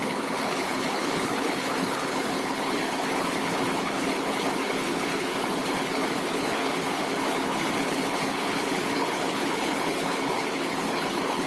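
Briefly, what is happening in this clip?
Diesel engine of a 2003 Autocar Xpeditor truck idling steadily, heard up close with the cab tilted open.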